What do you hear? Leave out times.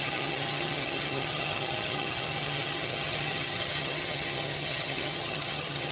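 Glass electric kettle heating water: a steady hiss as small bubbles form on the hot base and rise, the stage before a rolling boil.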